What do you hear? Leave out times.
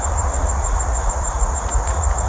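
Steady chorus of insects, a high, fast-pulsing trill that carries on without a break.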